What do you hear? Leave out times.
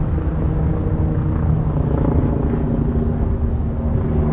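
A steady low engine drone with a few held humming tones, running unbroken.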